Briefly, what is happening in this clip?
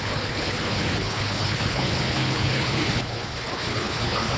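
The Rain Vortex indoor waterfall, a column of water pouring from an opening in a glass roof into a round basin, making a steady, continuous rushing noise.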